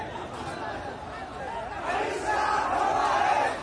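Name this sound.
crowd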